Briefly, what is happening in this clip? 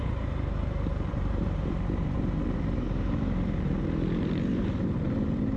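Dirt bike engine being ridden, revving up and falling back again and again as the throttle opens and closes.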